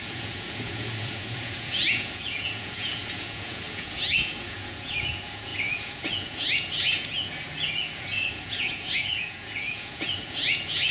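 Small birds chirping: a few separate calls at first, then a quick run of chirps through the second half.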